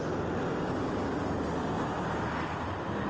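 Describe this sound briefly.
Street traffic: engines of cars and city buses running and passing, a steady noise with a low engine hum that comes and goes.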